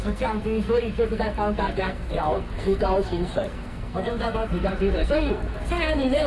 Chiang Kai-Shek Memorial Hall, Taipei City - Labor protests
Shouting slogans, Labor protests, Lost shoe incident, Binaural recordings, Sony PCM D50 + Soundman OKM II